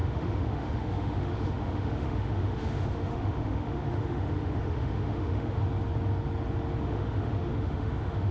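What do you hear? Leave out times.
John Deere combine's diesel engine running steadily: a constant low drone with a steady whine held on one pitch above it.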